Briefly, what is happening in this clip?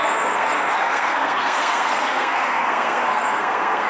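Small birds chirping now and then, in short scattered calls, over a steady rushing background noise that neither rises nor falls.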